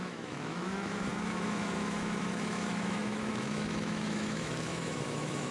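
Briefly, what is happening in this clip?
Several carving chainsaws running at once, their engines revving up and dropping back again and again as they cut into wood.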